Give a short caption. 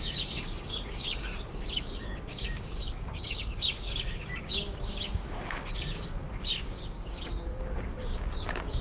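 Small bird-shaped toy whistle, held in the mouth, chirping in quick high twitters that come in clusters with brief pauses.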